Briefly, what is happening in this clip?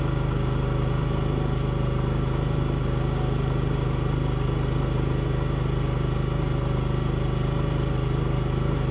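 NorthStar 37-ton log splitter's gasoline engine running at a steady speed, holding an even pitch throughout.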